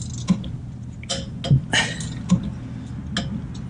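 A few sharp metallic clicks, spaced about a second apart, from a long 19 mm wrench on the rear brake caliper bracket bolts as they are tightened.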